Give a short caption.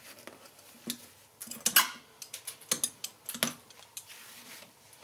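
Pincers pulling old upholstery tacks out of a wooden chair frame as the old cover is stripped off.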